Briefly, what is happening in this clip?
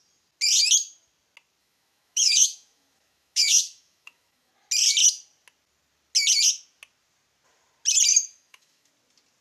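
Fischer's lovebird calling.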